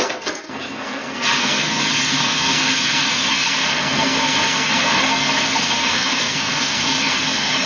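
Oxy-fuel cutting torch hissing as it cuts through a rusty steel pipe. The sound starts softer, then about one and a half seconds in becomes a loud, steady hiss with a faint whistle as the cut gets going.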